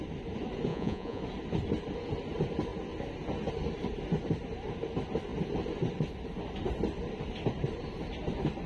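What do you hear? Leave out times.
Moving ICF-built MEMU electric passenger train heard from inside the carriage. The wheels clatter over the rail joints with many irregular knocks above a steady running rumble.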